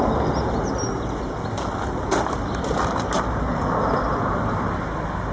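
Low, even background noise, strongest at the start and easing off, with a few light clicks and a faint brief high chirp about a second in.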